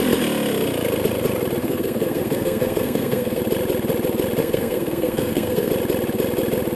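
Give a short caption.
Dirt bike engine running continuously as it rides a trail, heard from on the bike itself.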